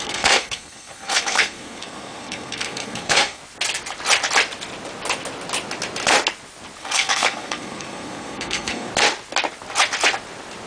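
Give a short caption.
Cybergun Desert Eagle airsoft pistol firing BBs at a CD.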